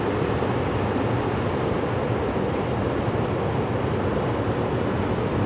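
Waterfall on the Bow River and the fast river below it: a steady, even rush of white water that does not change.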